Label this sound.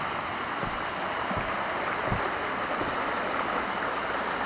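stream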